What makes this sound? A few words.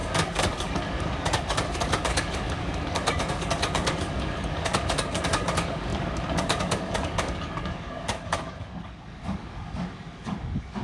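steam train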